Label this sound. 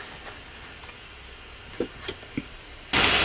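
LEGO bricks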